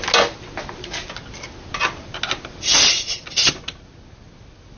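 Compressed-air hose quick-connect coupler being pushed onto a die grinder's inlet: handling clicks, a short hiss of escaping air about three seconds in, then a couple of sharp clicks as it seats.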